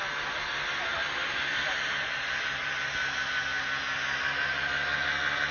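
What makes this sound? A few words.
paramotor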